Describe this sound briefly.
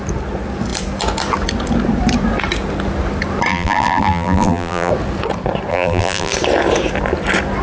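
Raw mantis shrimp shell cracking and snapping as it is pulled apart by hand and bitten, with chewing: many sharp clicks and crunches scattered throughout.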